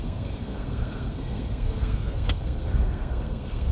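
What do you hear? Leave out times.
Crickets and other evening insects chirping in a steady high chorus, over a low rumble, with a few faint light clicks.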